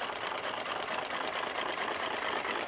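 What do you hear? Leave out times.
Homemade drinks-can Stirling engines running on hot water, their wire cranks and plastic flywheels making a fast, steady mechanical rattle.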